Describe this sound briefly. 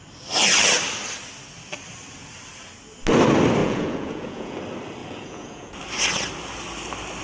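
Firework rockets from an Afterburner rocket pack.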